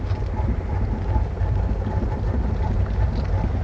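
Steady low rumbling noise of wind buffeting the microphone out on the open river.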